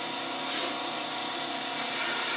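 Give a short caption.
Bandsaw running steadily, its blade cutting through a small, very hard hickory blank that is pushed into it by hand to trim off the wings, with a few brief louder moments as the blade bites.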